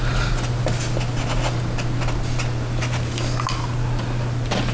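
Sharpie marker writing on blue painter's tape on a wall, with a few faint clicks and a steady low hum underneath.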